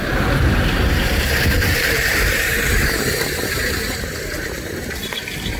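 Wind rumbling unevenly on the microphone over a steady outdoor hiss that is strongest in the first half.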